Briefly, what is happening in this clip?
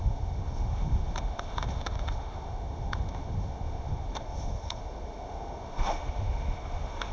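Handling noise: a low uneven rumble with about ten scattered sharp clicks and light knocks.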